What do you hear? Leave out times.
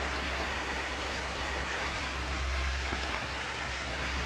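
Steady rain falling, with scattered sharp drip ticks over an even hiss and a low rumble underneath.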